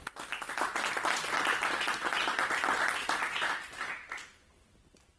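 Audience applauding: many hands clapping together, dying away about four seconds in.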